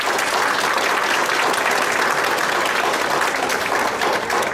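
Audience applauding: many hands clapping in a dense, steady patter that begins to thin out near the end.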